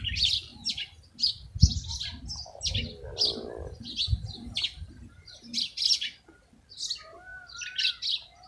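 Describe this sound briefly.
Several small birds chirping in quick, dense bursts.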